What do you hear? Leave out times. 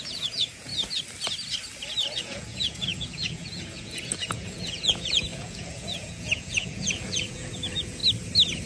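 Baby chicks peeping faintly.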